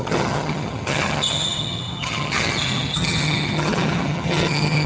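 A badminton doubles rally: sharp racket strikes on the shuttlecock, about one a second, each ringing briefly in the hall. Short high squeaks of court shoes on the floor come between the hits.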